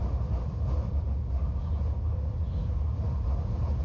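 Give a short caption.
Class 187 electric locomotive under way, heard from inside the driver's cab: a steady low rumble of wheels and running gear on the track.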